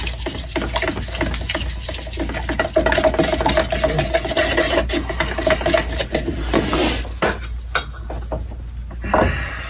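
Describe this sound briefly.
A stirring stick scraping and rubbing around a plastic bucket of enamel paint as it is mixed.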